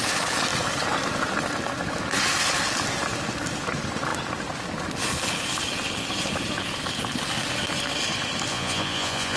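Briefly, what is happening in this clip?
Tom yum chicken soup boiling hard in a steel wok over a wood fire: a steady bubbling hiss with frequent louder surges.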